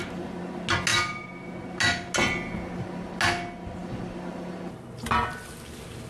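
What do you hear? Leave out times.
Wooden spoon knocking and clinking against the side and bottom of a stainless steel pot while stirring melting butter, about a dozen irregular knocks, some with a brief metallic ring.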